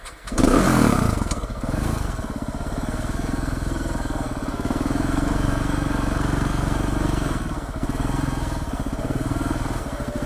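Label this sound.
motorcycle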